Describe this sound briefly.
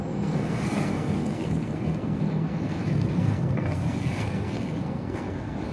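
Wind buffeting the phone's microphone: a steady low rumble.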